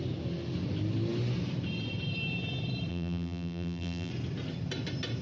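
Engine of a passing road vehicle running with a steady low rumble, rising in pitch about half a second in, with a brief high steady tone about two seconds in. Near the end a metal spatula clicks on the iron griddle.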